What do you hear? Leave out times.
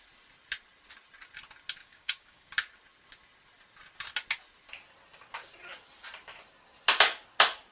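Screwdriver working the old brake line brackets on a car's inner wing: scattered small metal clicks, taps and scrapes.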